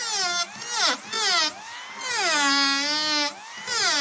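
Electric hand planer shaving the edge of a wooden slab over several short passes. Its motor whine sags in pitch under each cut and rises again between strokes.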